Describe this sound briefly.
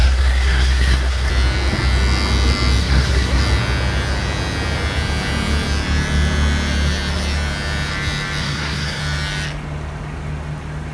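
Electric pet grooming clippers buzzing steadily.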